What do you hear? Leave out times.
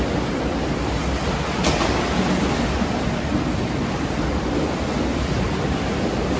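Spa pool jets churning the water, a steady rushing and bubbling.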